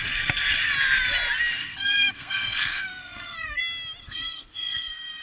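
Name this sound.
skis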